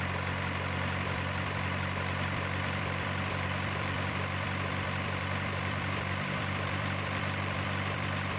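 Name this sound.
truck engine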